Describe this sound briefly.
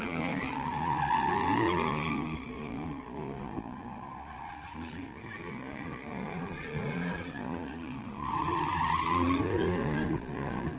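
Pickup truck doing donuts.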